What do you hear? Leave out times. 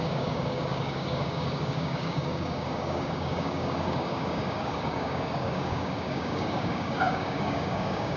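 Intermodal container freight train's loaded flat wagons rolling past close by, a steady noise of steel wheels running on the rails.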